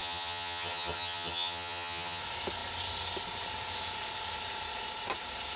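Steam tank locomotive standing with a steady hiss of steam, a bird chirping quickly in the middle, and one sharp click about five seconds in.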